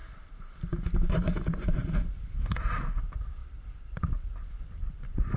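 Handling noise from a body-worn camera as its wearer moves over a concrete floor: irregular scuffs and knocks of gear and footsteps, with a few sharp clicks.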